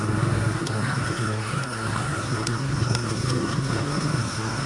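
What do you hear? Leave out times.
Steady background noise of a café: an even low rumble and hum with faint voices.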